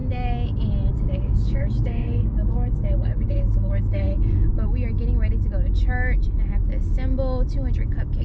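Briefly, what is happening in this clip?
A woman talking inside a moving car, over the steady low rumble of the car's engine and tyres heard in the cabin.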